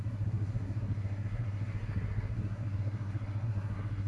garage sounds, Chickerell, Dorset, UK
1 May 2014